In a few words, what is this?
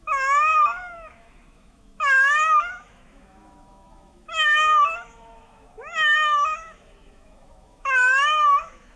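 cat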